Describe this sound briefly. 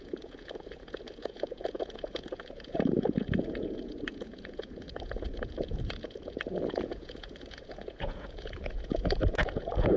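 Underwater sound of a coral reef picked up by a GoPro's bare microphone.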